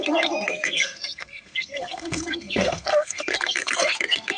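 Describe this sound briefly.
Teetar (francolin) chicks calling with soft chirps and wavering peeps.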